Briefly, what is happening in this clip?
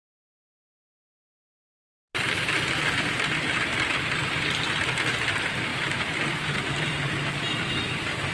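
Heavy rain pouring steadily, a continuous hiss with a faint low hum underneath.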